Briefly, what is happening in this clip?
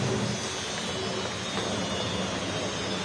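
Steady rushing of a shallow rocky mountain stream running over stones.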